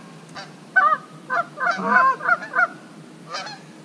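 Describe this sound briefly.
Canada geese honking, many short honks overlapping.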